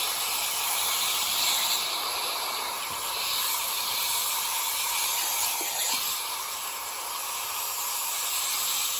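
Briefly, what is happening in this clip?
Compressed air hissing out of the opened drain valve at the bottom of a Chiaperini 24-litre air compressor tank, spitting out the dirty condensate water that has built up inside.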